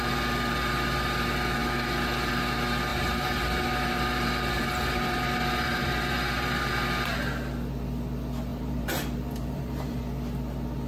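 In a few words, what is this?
milling machine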